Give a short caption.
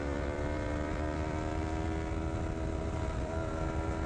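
Yamaha R3's parallel-twin engine accelerating hard through the gears. The pitch climbs steeply and falls back at each upshift, about four shifts, with the later gears pulling longer and slower. A steady low wind rumble on the microphone runs underneath as speed builds.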